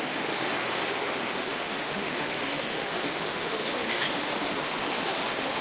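Shallow rocky river rushing over stones in small rapids: a steady, loud rush of water.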